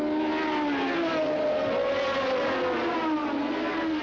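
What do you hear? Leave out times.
Several 1970s Formula One race car engines running at high revs, overlapping, their pitch sliding down and up as the cars pass through corners.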